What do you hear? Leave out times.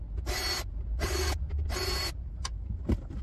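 Cordless drill-driver running in short bursts, about twenty in quick succession, each a brief motor whine as it backs out the screws holding the CD drives in a steel tower case.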